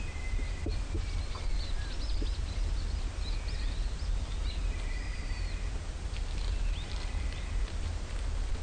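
Small birds chirping and twittering: short high chirps mixed with a few longer falling whistles, fading out near the end, over a steady low rumble.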